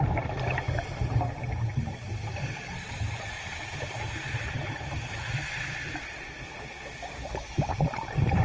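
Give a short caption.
Scuba diver's regulator breathing heard underwater through a camera's dive housing.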